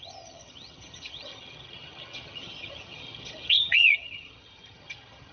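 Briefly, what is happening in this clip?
Caged red-whiskered bulbul calling.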